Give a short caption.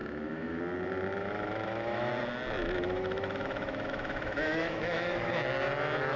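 Yamaha RX-King's two-stroke single-cylinder engine pulling hard on the move.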